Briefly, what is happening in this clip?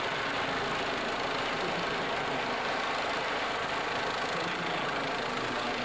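Medical helicopter descending to land, its rotors and turbine engines making a steady drone with a constant whine.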